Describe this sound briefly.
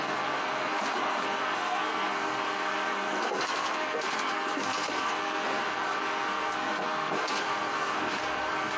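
A steady, unchanging hum with scattered sharp knocks and clunks, about a dozen, from a quad being worked upright in a pickup's bed.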